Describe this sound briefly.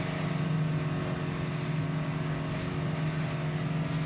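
Motorboat engine running steadily under way while towing, with wind on the microphone and the rush of the wake.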